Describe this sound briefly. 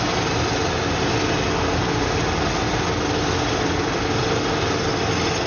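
Several jackhammers hammering away together without a break, loud and steady, working on the concrete of an elevated parking structure under repair.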